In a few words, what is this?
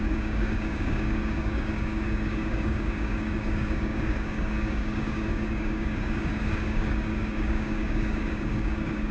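jet ski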